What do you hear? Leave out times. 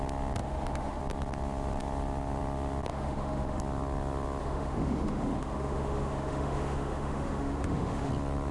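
Honda CG 160 Titan's single-cylinder four-stroke engine running at steady high revs while cruising at speed, with wind buffeting the microphone.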